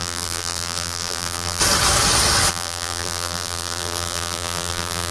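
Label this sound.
frying pan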